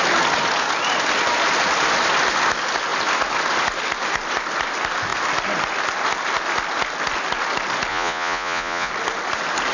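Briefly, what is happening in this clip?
Crowd applauding steadily, with voices talking underneath.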